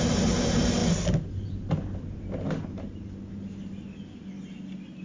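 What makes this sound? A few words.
wire stripper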